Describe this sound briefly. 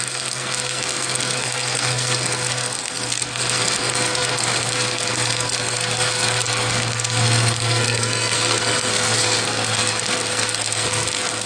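Stick arc welding on steel angle iron: the arc crackles and sizzles steadily.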